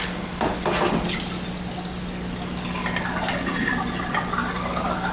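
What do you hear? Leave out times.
Frigidaire dishwasher draining during its diagnostic drain test: the drain pump runs with a steady low hum while water gurgles and drips inside the tub.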